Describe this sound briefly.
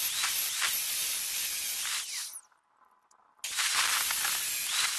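Maktec MT90 angle grinder's cut-off disc cutting through the rusty steel shell of an old cooling-unit compressor, a steady high hiss of disc on metal.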